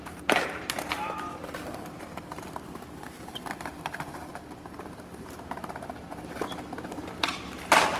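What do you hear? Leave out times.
Skateboard on stone paving: several sharp clacks from the board popping, landing or striking the ground, with wheels rolling in between.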